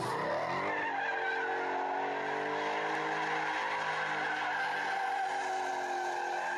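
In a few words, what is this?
car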